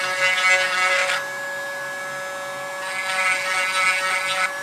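A Dremel rotary tool runs at a steady whine while its bit grinds out the inside of a 3D-printed PLA part's bore, shaving off excess plastic that makes the fit onto the shaft too tight. The grinding comes in two spells: one at the start, and one from about three seconds in until shortly before the end.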